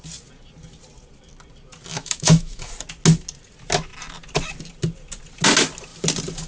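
Trading-card boxes and packaging being handled: a quiet start, then a series of sharp clacks and brief scrapes and tears from about two seconds in.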